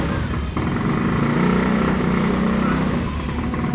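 An engine running steadily, its sound mostly low-pitched.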